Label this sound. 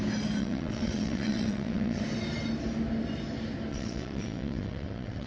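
freight train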